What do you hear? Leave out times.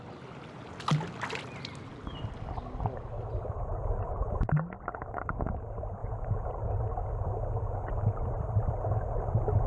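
Water splashing as the flashlight and the camera go under.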